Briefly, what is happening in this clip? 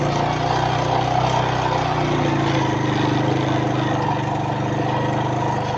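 Suzuki LT160 Quad Runner's single-cylinder four-stroke engine running steadily as the quad is ridden.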